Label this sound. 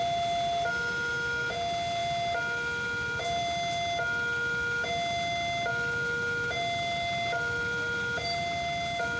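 level crossing alarm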